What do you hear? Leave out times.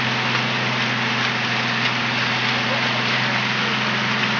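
Fire apparatus engine running steadily, a loud even drone with a broad hiss over it.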